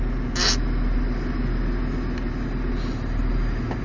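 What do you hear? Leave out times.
Delivery lorry's diesel engine running while the lorry drives, heard from inside the cab as a steady low drone.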